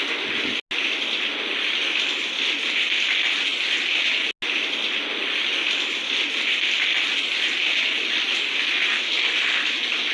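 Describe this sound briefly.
Heavy rain falling, a steady hiss of rain on roofs and wet ground. It breaks off briefly at three cuts.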